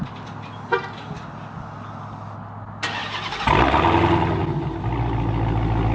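Two short horn chirps about a second apart. About three seconds in, the starter cranks and the Dodge Charger SRT Hellcat's supercharged 6.2-litre HEMI V8 catches loudly, then settles into a steady idle.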